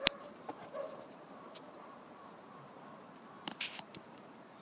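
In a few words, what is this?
clicks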